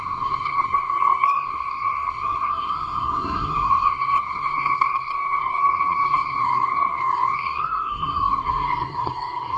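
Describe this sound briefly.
Kitefoil hydrofoil singing: a steady, high whine from the foil cutting through the water, wavering slightly in pitch, over rushing wind on the microphone.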